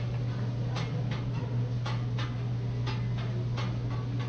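Metal utensils tapping and clinking on a cooking surface, sharp irregular clicks about two a second, over a steady low hum.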